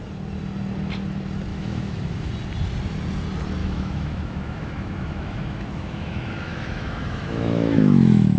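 Road traffic under a steady low rumble. About seven and a half seconds in, a motor vehicle passes close by, its engine note falling in pitch as it goes past.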